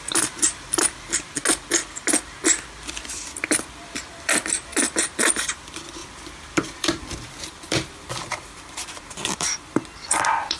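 Plastic acrylic paint bottles handled and squeezed over paper: irregular sharp clicks and taps, roughly one to two a second, with a short rustle near the end.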